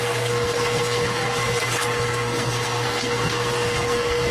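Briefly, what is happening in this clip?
Plastic stretch wrap and bubble wrap being cut and pulled off a cardboard box: scattered crinkles and scissor snips over a steady low hum.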